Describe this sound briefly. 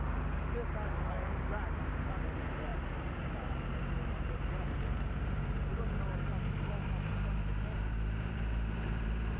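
John Deere 720 Diesel's two-cylinder engine idling steadily, with indistinct voices in the background.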